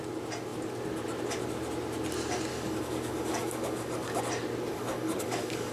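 Raw Sienna Crayola wax crayon rubbing across fabric in many short, quick shading strokes, a soft continuous scratching.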